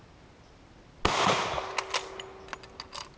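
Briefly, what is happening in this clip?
Three shots from a Lebel Model 1886/93 bolt-action rifle firing 8x50R Lebel.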